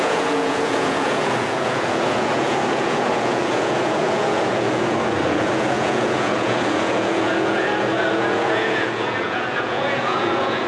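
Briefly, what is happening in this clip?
IMCA Sport Modified dirt-track race cars' V8 engines running hard at racing speed, several cars together making a loud, continuous drone whose pitch wavers as they lap.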